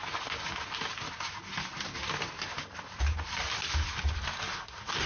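Large paper fold-out page of a model kit's instruction manual rustling and crinkling as it is handled and folded, with a few dull low bumps around the middle.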